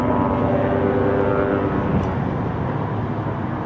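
Boeing 737-800 airliner's CFM56-7B turbofan engines heard in flight: a steady rushing jet noise with several humming tones through it, easing slightly toward the end.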